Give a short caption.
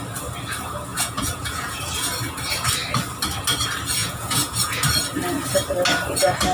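A spatula stirring and scraping in a frying pan with many irregular clinks, over a light sizzle of ginger sautéing in oil.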